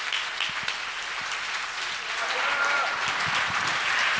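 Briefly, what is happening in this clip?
Audience applauding.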